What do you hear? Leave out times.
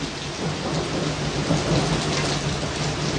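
Heavy thunderstorm downpour: rain pouring steadily onto leaves and surfaces, with thunder rumbling under it.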